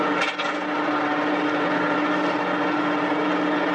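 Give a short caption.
Diesel engines of Ponsse forestry machines running.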